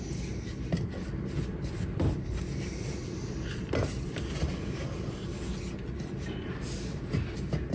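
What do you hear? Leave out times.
Wooden spoon stirring a thick cocoa-and-sugar glaze in a stainless steel saucepan: faint scraping, with a few light knocks of the spoon against the pan.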